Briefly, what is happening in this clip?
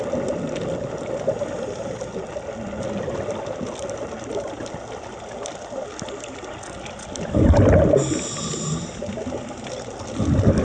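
Scuba breathing heard underwater.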